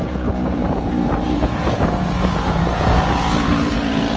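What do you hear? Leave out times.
Race UTV engines revving hard as two side-by-sides run across a dirt track, one passing the other; the engine pitch steps up and down with the throttle.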